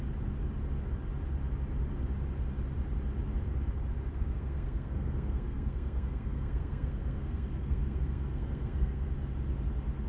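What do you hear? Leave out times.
Steady in-cabin noise of a car driving on a wet road: a low engine and road drone with an even hiss from the tyres on wet asphalt.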